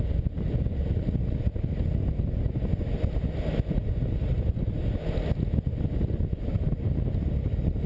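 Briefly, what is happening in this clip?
Wind buffeting the microphone of a camera mounted on the tank cover of a BMW K1600GTL motorcycle under way, a steady low rumble, with the bike's inline-six engine running beneath it.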